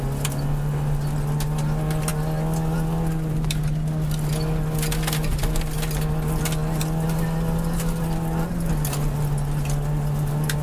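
Rally car engine heard inside the cabin, held at a steady pitch along a gravel stage, dropping slightly about nine seconds in. Loose gravel and stones tick and clatter against the car's underside.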